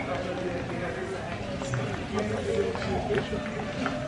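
Indistinct talking of people in a large hard-floored hall, with footsteps of high-heeled boots clicking on the polished floor.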